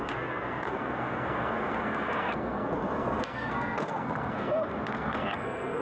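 Skateboard wheels rolling over stone paving, with several sharp clacks from the board, the loudest a pair about half a second apart in the middle, as the skater pops the tail and lands a trick over the stairs.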